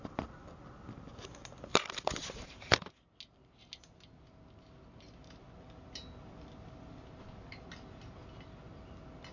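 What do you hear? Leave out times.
Handling noise from a hand-held camera: fabric rubbing against the microphone with scattered clicks and knocks.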